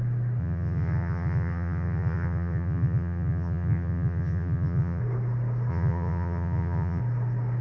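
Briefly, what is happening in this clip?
Steady low hum with a faint hiss, the background noise of the recording, with no speech.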